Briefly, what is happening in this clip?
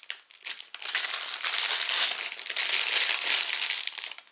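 Sealed clear plastic bags of Lego pieces crinkling as they are picked up and handled, in four long stretches with short pauses between them and a few scattered light clicks in the pauses.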